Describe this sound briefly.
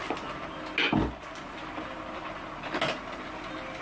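Light clattering knocks and clicks of hard objects.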